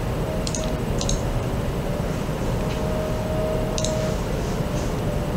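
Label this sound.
computer mouse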